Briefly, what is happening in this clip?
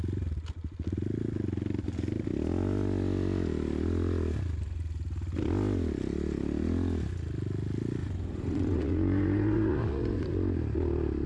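Enduro dirt bike engine running close up, its revs rising and falling again and again as the throttle is opened and closed while riding.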